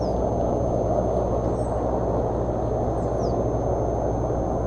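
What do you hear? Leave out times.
Steady rushing outdoor noise with a low hum and a constant thin high whine, over which small birds give faint high chirps several times, each a quick falling note.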